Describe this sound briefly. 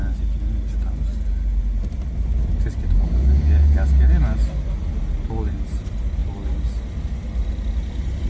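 Daewoo car's engine and road noise heard from inside the cabin as it drives slowly.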